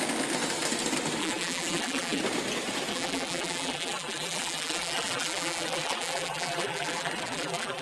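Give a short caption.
Märklin model trains running on metal track: a steady whirring rumble of small motors and wheels that swells and fades several times as the trains pass nearer and farther away.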